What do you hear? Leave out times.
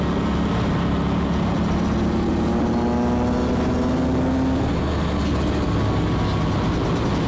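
Dirt bike and quad engines running hard at speed.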